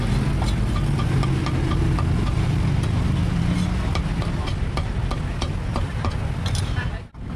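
Cleaver chopping through roast pork and pig intestines on a thick wooden chopping block: a quick run of sharp knocks, several a second, over a steady low background rumble.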